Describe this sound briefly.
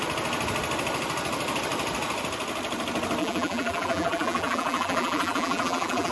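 Steady noise of running workshop machinery with a fast, regular rattle.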